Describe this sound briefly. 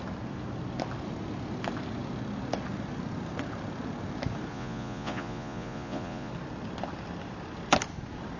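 Steady, slow marching footsteps of the Tomb guards.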